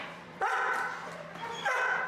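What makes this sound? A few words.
dog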